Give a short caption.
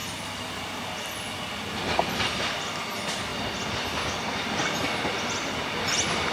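An X'Trapolis 100 electric multiple-unit train approaching: a steady rumble of wheels on rail that grows gradually louder as it nears.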